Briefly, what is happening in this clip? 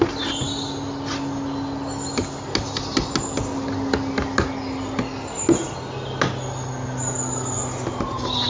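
Small birds chirping.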